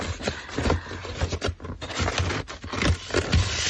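Handling noise from a bulky handmade junk journal as its elastic closure band is pulled off: irregular rustling and scraping of paper and cover, with a few light taps, a couple of them louder past halfway.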